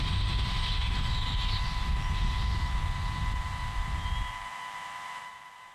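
Distant low rumble of a Falcon 9's Merlin first-stage engines during ascent, weakening steadily and dying away about four and a half seconds in.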